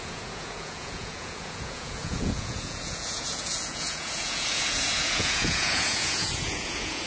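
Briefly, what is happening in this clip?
Floodwater rushing in a swollen river, with wind buffeting the microphone: a steady, loud hiss.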